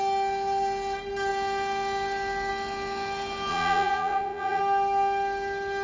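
Spindle of a Business Start CNC router running with a steady high whine at a constant pitch, its cutter milling the machine's own plywood table.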